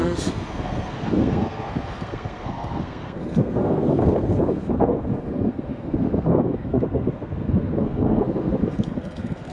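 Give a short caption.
A Northern passenger multiple-unit train runs past along the platform.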